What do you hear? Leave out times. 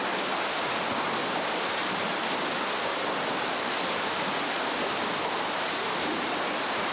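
Steady rush of churning water flowing through an indoor canoe training tank.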